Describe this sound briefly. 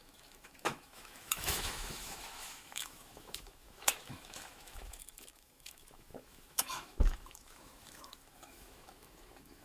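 Close-miked handling sounds.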